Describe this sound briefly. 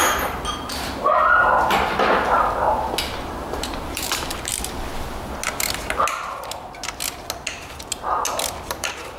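Ratchet wrench with a 10 mm socket clicking in quick runs as the ignition coil hold-down bolts are undone, with a few short higher-pitched squeaks in between.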